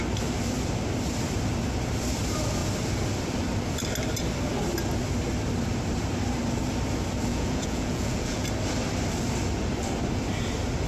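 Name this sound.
background noise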